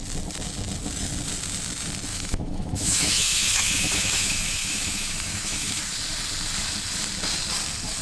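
Meat sizzling on a hot griddle. A thump about two and a half seconds in is followed by a loud, even sizzle that slowly eases off.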